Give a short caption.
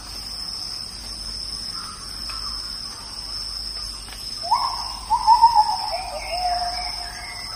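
A bird calling in three bouts of short notes that each fall in pitch, over a steady high-pitched insect drone.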